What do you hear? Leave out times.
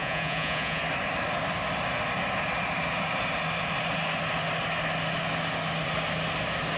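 Airbus A320's two turbofan engines running at low taxi power: a steady whine over a low hum that swells and eases slightly.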